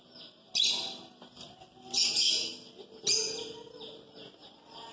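Cockatiel giving four short, harsh screeches: one about a second in, two close together a little after two seconds, and one a little after three seconds.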